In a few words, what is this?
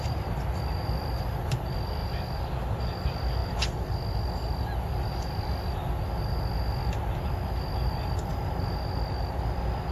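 insect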